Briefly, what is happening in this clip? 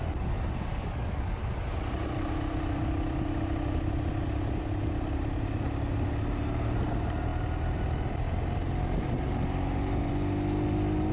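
Ural sidecar motorcycle's air-cooled flat-twin engine running at road speed under heavy wind and road rumble, heard from the moving sidecar.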